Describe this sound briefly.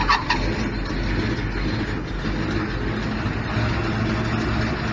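Car engine idling with a steady low rumble during slow, hard-lock manoeuvring.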